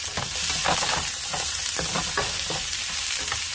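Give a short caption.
Pieces of roast pork with chopped onion and garlic sizzling steadily in a hot frying pan as they are stir-fried, with frequent short scrapes and taps of a plastic slotted spatula against the pan.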